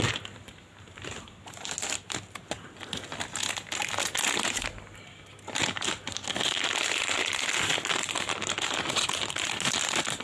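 Plastic wrappers of Choki Choki chocolate-paste snack packs crinkling as they are handled and turned over, in bursts with short pauses, densest in the second half.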